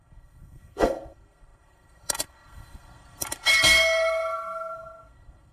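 Metal being struck: a sharp knock about half a second in, two lighter taps, then a loud clang near the middle that rings on with a clear tone for about a second and a half before fading.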